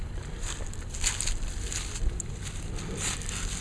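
Footsteps rustling through grass, coming closer to the microphone, over a steady low rumble.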